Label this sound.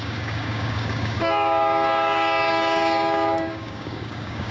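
train horn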